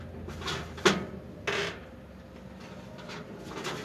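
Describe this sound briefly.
Irregular short knocks and clatters of kitchen things being handled and set down.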